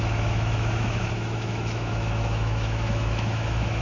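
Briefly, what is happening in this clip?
HMT 3522 tractor's diesel engine working hard under heavy load as it pulls a fully loaded trolley.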